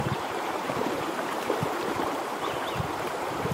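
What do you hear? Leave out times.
Shallow creek water running steadily over rocks in a riffle.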